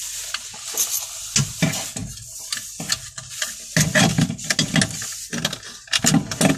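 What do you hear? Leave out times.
Small clicks, taps and rubbing as fingers handle and press a clear plastic housing against a metal panel, coming in bursts separated by short pauses.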